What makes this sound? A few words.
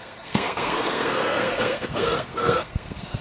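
power tool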